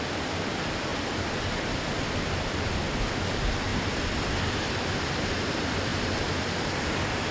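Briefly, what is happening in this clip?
Mountain stream white water rushing over boulders: a steady, loud rush of falling water.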